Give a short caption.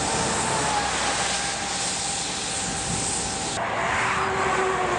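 Cappellotto CapStreet suction truck running its vacuum unit: a steady rushing whine with held tones.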